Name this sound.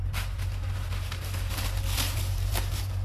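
dry leaves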